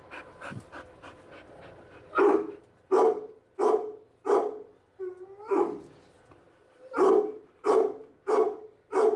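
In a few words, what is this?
dog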